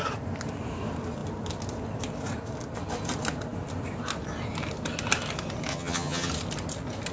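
Plastic gift packaging being handled and cut open: crinkling and rustling, with scattered sharp clicks and snips.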